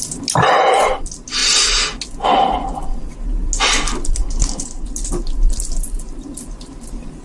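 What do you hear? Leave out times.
Chopsticks stirring saucy buldak fire noodles and a broken fried egg.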